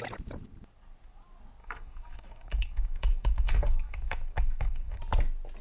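Irregular small clicks and taps of parts being handled and fitted on a Printrbot 3D printer's carriage, with heavier bumps in the middle and a short hiss near the end.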